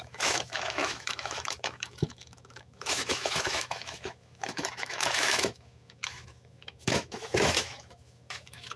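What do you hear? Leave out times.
A cardboard carton of individually wrapped granola bars handled by gloved hands: irregular bursts of rustling wrapper plastic and scraping cardboard.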